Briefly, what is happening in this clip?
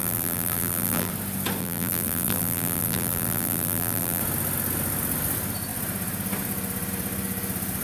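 Case Poclain 90 tracked excavator's diesel engine running steadily as the boom and arm are worked, its note shifting a few times.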